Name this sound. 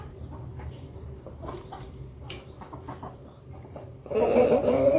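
rooster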